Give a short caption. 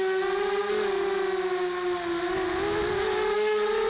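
Brushless motors and propellers of a 250-size FPV racing quadcopter, heard through its onboard camera: a loud, steady whine with several close tones beating against each other.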